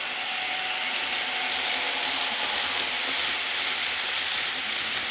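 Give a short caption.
Model trains running on track.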